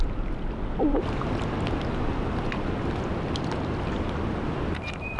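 Steady wind over choppy lake water, small waves splashing, with wind rumbling on the microphone.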